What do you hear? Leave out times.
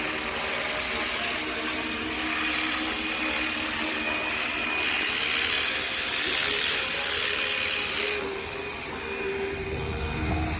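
Electric 450-size RC helicopter (Fly Wing FW450) in flight.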